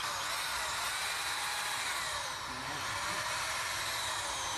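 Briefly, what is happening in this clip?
Maxpro MPED450V 450 W corded electric drill running free with no bit load, its motor whine rising and falling in pitch several times as its speed changes.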